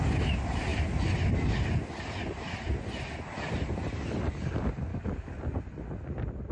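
Avanti West Coast Class 390 Pendolino electric train passing through the station at speed, a loud rush with a regular beat of about two a second, loudest at first and slowly fading as the train goes by.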